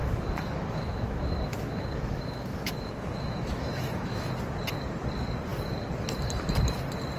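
A cricket chirping steadily, a short high note repeating about three times a second, over low background rumble. A few faint clicks and a soft thump near the end are also heard.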